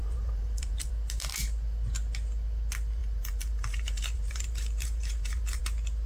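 Scattered light clicks and taps of small screws and carbon-fibre frame parts being handled during a drone frame build, with one louder click about one and a half seconds in.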